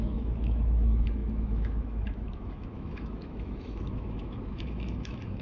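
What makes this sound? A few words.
bicycle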